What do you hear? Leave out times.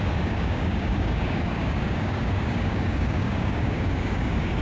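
A steady rushing background noise.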